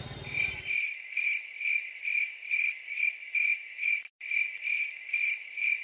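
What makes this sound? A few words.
cricket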